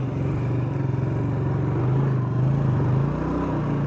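Motorcycle engine running under load as the bike is pushed through mud, its note wavering up and down with the throttle.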